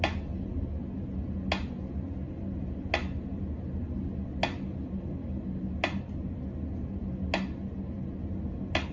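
Mechanical pendulum metronome ticking slowly and evenly, eight sharp ticks about one and a half seconds apart.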